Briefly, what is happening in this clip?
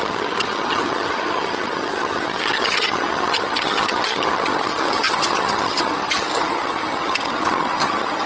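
Scattered clicks and light rattles of an HSP Brontosaurus RC monster truck's plastic body shell and wire body clips being handled as the shell is taken off.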